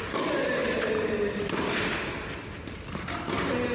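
Tennis rally on an indoor clay court: two sharp racquet strikes on the ball about a second and a half apart, echoing in the hall. The first is followed by a long drawn-out grunt, and a fainter knock near the end leads into another grunt.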